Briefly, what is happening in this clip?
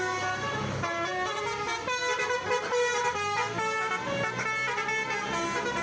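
Multi-tone 'basuri' telolet bus air horn playing a tune, stepping quickly from note to note.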